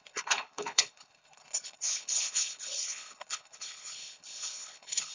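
Thin wooden stick rubbing and scraping over a sheet of EVA foam (a craft leaf) lying on a hot clothes iron. There are a couple of light taps about half a second and a second in, then, from about two seconds in, repeated short scratchy strokes, about three a second.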